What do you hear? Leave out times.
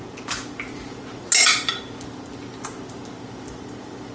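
Metal spoon clinking and tapping against a seasoning cup and salmon fillets on a wooden cutting board: scattered light clicks.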